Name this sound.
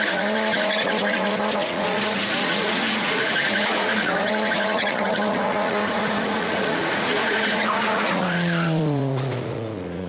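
car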